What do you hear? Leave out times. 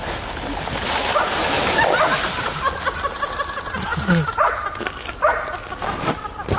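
A man sliding head-first down a snow-covered plastic slide and ploughing into deep snow.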